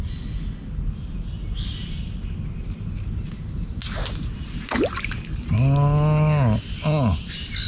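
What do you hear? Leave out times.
Outdoor swamp ambience with repeated high chirps.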